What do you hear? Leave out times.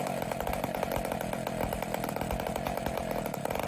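Twin West Bend 580 five-port two-stroke kart engines on a cold start: some scattered clicks and a short loud burst.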